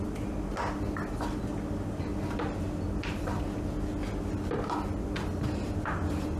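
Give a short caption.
Wooden rolling pin rolling dough out on a bamboo chopping board, with a dozen or so scattered light knocks and clicks of wood on wood. A faint steady low hum runs underneath.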